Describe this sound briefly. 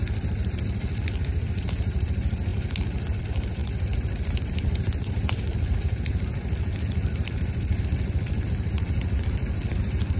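Low surface fire burning through dry leaf litter and pine straw, crackling steadily with scattered sharp pops over a steady low rumble.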